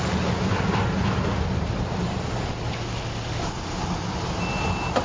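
Engine idling steadily with a low hum, and a short click near the end.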